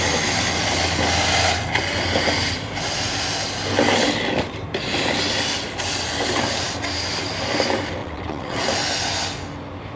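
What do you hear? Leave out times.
Remote-control 1:18 scale Scania 124 model truck driving across a tile floor: its small motor and gears run with a steady hum as the wheels roll over the tiles.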